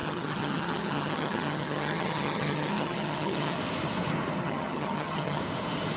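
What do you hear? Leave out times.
Steady rushing din of a large wildebeest herd crossing a river, hooves and splashing water blended into one continuous noise, with wind on the microphone.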